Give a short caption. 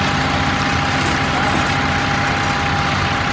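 Vintage Farmall tractor engine running steadily, a low even note with a steady high whine above it.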